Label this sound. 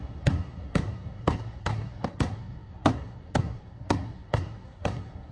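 fireworks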